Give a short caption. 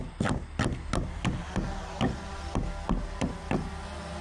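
Hammer blows on wood.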